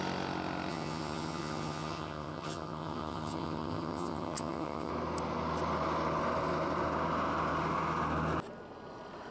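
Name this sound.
motor vehicle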